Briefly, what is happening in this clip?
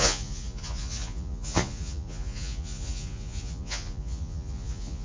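Packaging being handled: crinkling and rustling in a couple of clusters, with scattered light taps and clicks as small boxes are moved about, over a steady low hum.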